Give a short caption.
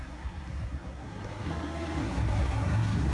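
Mercedes-AMG C63 Coupe's twin-turbo V8 running as the car rolls slowly past close by.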